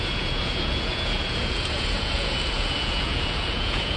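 Steady wind noise on the microphone, with a faint, thin high whine that drifts slightly in pitch.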